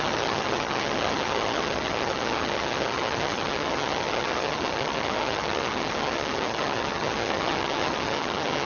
Great Lingy Hut Bothy - Sheltering from the rain
After two soggy days hiking, this shelter was so welcome.
Recorded on LOM Mikro USI's and Sony PCM-A10.
North West England, England, United Kingdom, 7 September 2020